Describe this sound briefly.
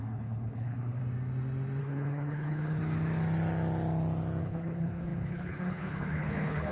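Alfa Romeo race car engines revving hard, climbing in pitch and dropping back at each gear change.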